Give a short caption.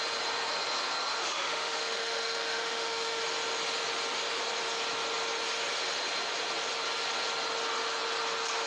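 Canister vacuum cleaner running steadily: a constant rush of air with a steady motor whine.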